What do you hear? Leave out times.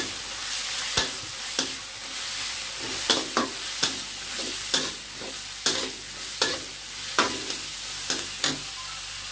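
Chopped vegetables sizzling in a nonstick wok, with a spatula scraping and knocking against the pan as they are stir-fried.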